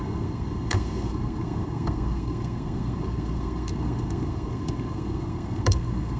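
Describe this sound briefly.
Sparse, irregular small metallic clicks of a hook pick working the chisel-tipped pins of a Medeco Original mortise lock cylinder under tension, over a steady low hum.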